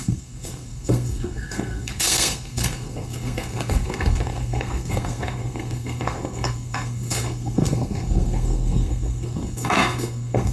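Parchment paper rustling and crinkling with small taps as Sculpey clay is pressed by hand and rolled flat under it with a small roller; two louder crinkles about two seconds in and about nine and a half seconds in. A faint steady low hum runs underneath.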